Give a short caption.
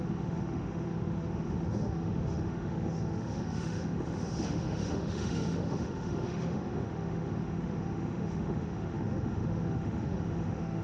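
A boat's engine running steadily under way: a loud, even drone with a low hum that does not change in speed or level.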